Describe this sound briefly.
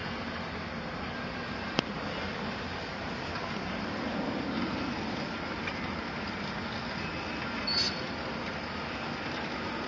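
Diesel engine of a Volvo crawler excavator running as the machine swings its boom round toward a sand pile, the engine noise swelling under load, with other earthmoving machines running in the background.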